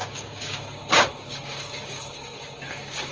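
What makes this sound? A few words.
room tone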